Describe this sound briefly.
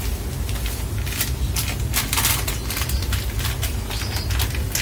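Small plastic seasoning sachet crinkling in the hands and being torn open, an irregular run of sharp crackles over a steady low hum.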